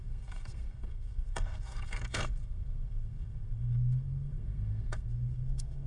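Handling clatter of a bare laptop motherboard being turned over and set down on a table, with one sharp knock about two and a half seconds in, then a few small clicks of a precision screwdriver working at the cooling fan's screws.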